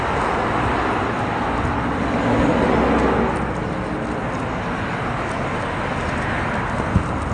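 Steady outdoor street noise of nearby road traffic, swelling a little about three seconds in.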